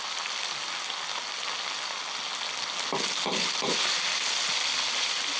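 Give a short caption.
Minced meat sizzling on a large steel tantuni griddle, with a metal spoon clinking and scraping against the pan.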